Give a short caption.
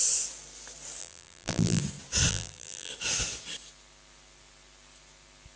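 Heavy breathing close to a handheld microphone.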